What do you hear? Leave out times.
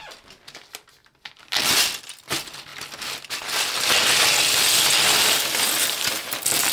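LEGO pieces and their plastic bags being handled: scattered clicks and clatters of plastic bricks.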